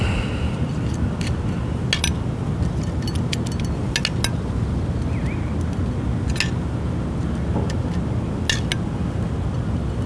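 A metal spoon gives a few light, scattered clinks against a small stainless steel saucepan and a plate as sauce is spooned out, over faint steady background noise.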